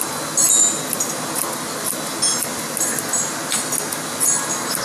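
Grooming scissors snipping the hair around a small dog's head: short, crisp metallic snips, about two a second, some with a brief high ring.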